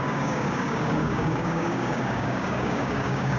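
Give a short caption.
Tram running on its rails, heard on board.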